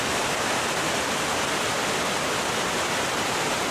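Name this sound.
water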